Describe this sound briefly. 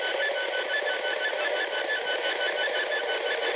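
P-SB11 spirit box sweeping through radio stations: a steady hiss of radio static, rapidly chopped by the sweep.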